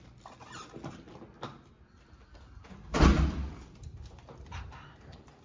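Hotel room door being opened and swinging shut with a heavy thud about two and a half seconds in, with a few small clicks of the handle before it.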